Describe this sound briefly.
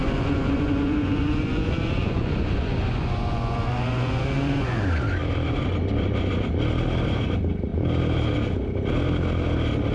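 Racing go-kart engine heard from on board, its pitch climbing and falling again and again as the driver accelerates and lifts through the corners.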